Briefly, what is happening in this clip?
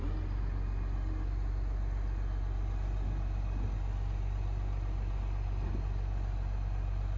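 Recycling garbage truck's engine running steadily.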